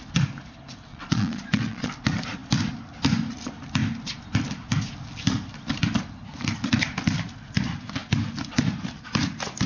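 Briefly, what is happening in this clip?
A soccer ball being dribbled by hand on a flagstone patio.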